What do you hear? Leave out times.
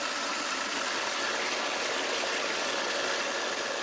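Food processor motor running steadily, puréeing cooked cauliflower into a thick Alfredo sauce: a continuous whir with a faint steady whine.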